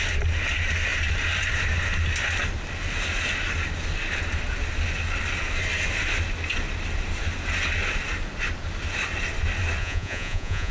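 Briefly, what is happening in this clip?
Caving oversuit and kit rustling and scraping against rock as a caver clambers down a rift, with scattered clicks of metal gear.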